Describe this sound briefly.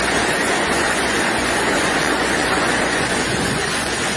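Heavy hail falling: a dense, steady clatter of countless hailstones striking the ground, paving and roof.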